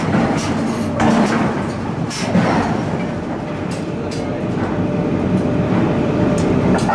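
Steady forge-shop machinery din with a faint hum and irregular sharp metallic clinks and knocks, during hot forging of a red-hot steel ring.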